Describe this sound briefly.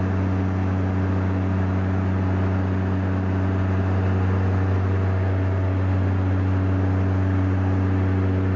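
Seaplane's propeller engines running steadily in flight, heard from inside the cabin: a loud, even low hum with several fixed tones above it.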